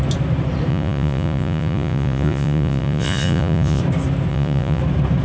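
XPT passenger train heard from inside its carriage, running along the track with a steady low rumble and hum. A brief sharp click comes about three seconds in.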